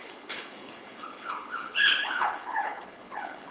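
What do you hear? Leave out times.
A poodle whimpering and yipping in a run of short high whines.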